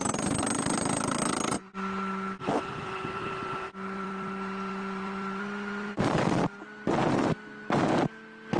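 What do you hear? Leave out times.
Stick-welding arc on steel tube: short stuttering bursts of arc crackle.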